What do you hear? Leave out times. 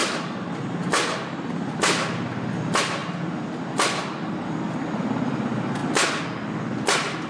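Pneumatic nail gun driving nails into timber boards.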